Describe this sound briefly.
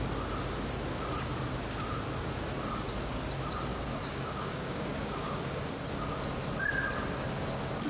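Forest ambience: many birds chirping in quick, high, falling notes, with a lower call repeating at a steady pace, over a steady hiss.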